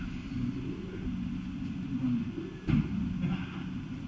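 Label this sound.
bus engine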